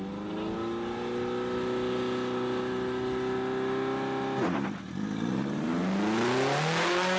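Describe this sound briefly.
Subaru Impreza WRX STI rally car's turbocharged flat-four engine at high revs on a gravel stage, its pitch rising and falling repeatedly through gear changes and throttle lifts.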